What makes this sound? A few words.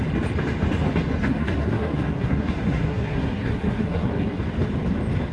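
freight train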